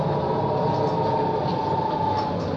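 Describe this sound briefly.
Mercedes-Benz O 530 Citaro city bus running under way, heard from inside the passenger cabin.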